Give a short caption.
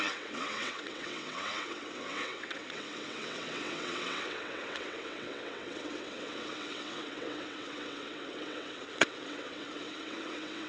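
Enduro quad's engine running under constant throttle changes on a rough dirt trail, the revs rising and falling over and over.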